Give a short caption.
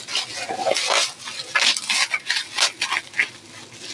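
Plastic packing wrap crinkling and tearing in short, irregular bursts as it is pulled off a beer bottle.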